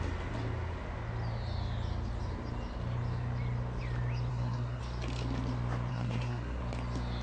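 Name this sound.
bird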